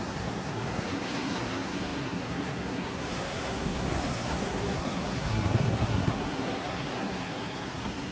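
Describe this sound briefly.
Ocean surf breaking on a sandy beach, a steady wash that swells and eases.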